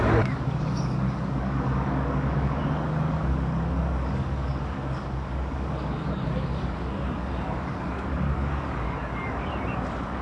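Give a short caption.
A car engine running steadily close by over a haze of road traffic noise.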